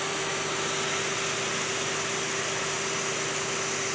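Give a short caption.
Loud, steady drone of diesel machinery running in a ship's engine room, with a constant hum held throughout and no change in engine speed.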